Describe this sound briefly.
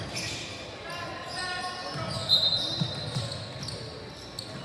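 Basketball game in a gymnasium: a ball bouncing on the hardwood court among echoing voices of players and spectators.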